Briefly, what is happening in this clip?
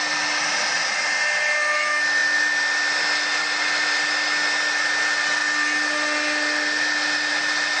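Air-cooled spindle of a 4-axis CNC router running with a steady high whine while its bit cuts into a wooden cylinder turning on the rotary axis, over a continuous hiss of cutting.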